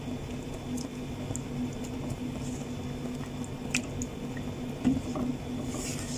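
Milk sauce simmering in a nonstick frying pan, bubbling and squelching softly as a silicone spatula stirs it, with a couple of light ticks of the spatula against the pan about three and a half and four and a half seconds in. A steady low hum runs underneath.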